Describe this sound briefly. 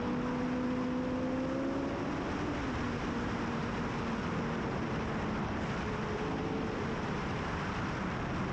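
Onboard sound of the Lotus 79 Formula 1 car's Cosworth DFV V8 engine running hard on track. The engine note climbs and drops repeatedly with throttle and gear changes.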